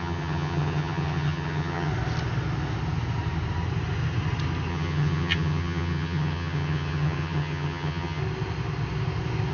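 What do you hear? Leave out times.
A motor vehicle passing on a nearby road.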